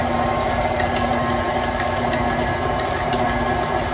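KitchenAid stand mixer running steadily at low speed, beating thick cream cheese frosting in a glass bowl, with a steady motor hum.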